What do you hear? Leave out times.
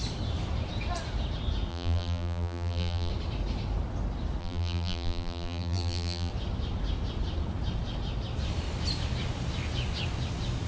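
Wild birds chirping and singing in short, scattered bursts, over a steady low rumble.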